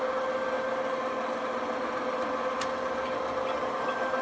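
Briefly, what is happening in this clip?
Pornitz PUN 2 universal milling machine running.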